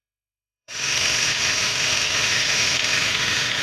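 Single-bucket milking machine running steadily with its vacuum pump, cutting in abruptly about a second in.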